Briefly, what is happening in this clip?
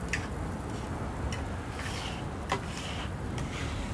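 Food sizzling on a steel flat-top griddle, with a handful of sharp, irregular metal clicks and scrapes from a utensil working the griddle plate.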